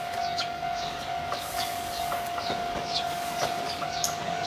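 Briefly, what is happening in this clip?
Railway station platform sounds.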